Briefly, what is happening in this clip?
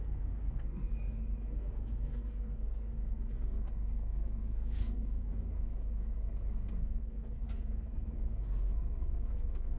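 Scania R450 lorry's 13-litre straight-six diesel engine running under way, a steady low rumble with road noise and a few brief clicks and knocks.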